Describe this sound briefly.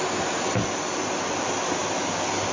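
Miele canister vacuum cleaner running steadily while vacuuming carpet: a continuous rushing of air with a high whine.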